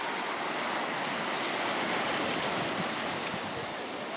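Small waves breaking and washing over a pebble beach: a steady rushing hiss.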